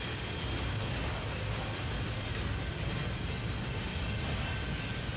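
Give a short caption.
Double-stack container train's well cars rolling past: a steady rumble of steel wheels on rail, with a thin, high wheel squeal ringing over it.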